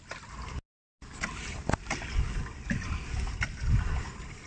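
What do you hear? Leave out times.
Kayak moving across calm water: water sloshing against the plastic hull in low, uneven surges.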